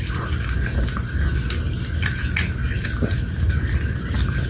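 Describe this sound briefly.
Maltese dog licking and eating a soft, ripe persimmon from a hand: faint wet smacks and clicks scattered through, over a low steady hum.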